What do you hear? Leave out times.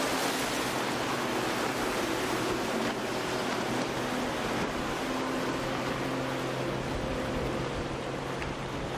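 Breaking surf and wind noise on the microphone, steady throughout.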